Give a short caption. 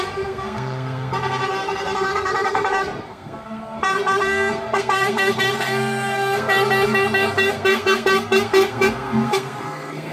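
Parading trucks sounding their air horns: long held blasts.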